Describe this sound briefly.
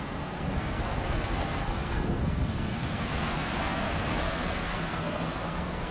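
Small sea waves breaking and washing up on a sandy beach, with wind rumbling on the microphone.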